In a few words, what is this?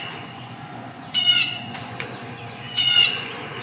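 crow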